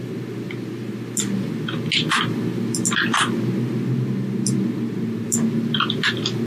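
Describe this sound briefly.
Computer keyboard typing.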